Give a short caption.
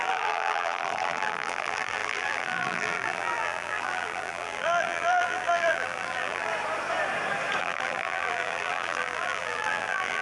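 Boxing arena crowd noise: a mass of spectators' voices shouting and calling out, swelling and fading in waves.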